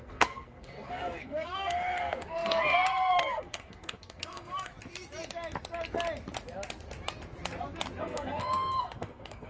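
A softball bat hits a pitched ball once with a sharp impact less than half a second in. Players then shout loudly across the field for a few seconds, with more shouting near the end.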